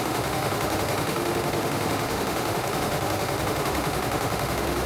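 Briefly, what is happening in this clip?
CNY E900 computerized embroidery machine stitching a design: a rapid, steady run of needle strokes with the hoop carriage stepping, on a test run after a mainboard replacement that shows the machine working again.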